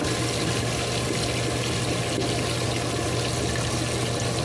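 Pork ribs frying in hot oil: a steady sizzle with a few sharp pops.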